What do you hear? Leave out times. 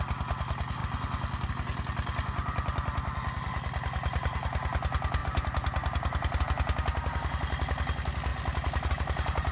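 Single-cylinder diesel engine of a công nông farm vehicle running with a fast, even firing pulse, under load as the vehicle drives out of mud.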